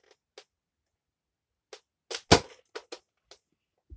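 Adventure Force toy sniper dart blaster fired once about two and a half seconds in: a short, sharp pop, with a few small clicks just before and after it. A dull thump near the end.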